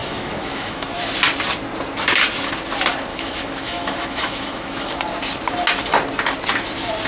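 Paper crepe wrapper rustling and crinkling in several short bursts as a rolled crepe is lifted and wrapped, over steady background noise.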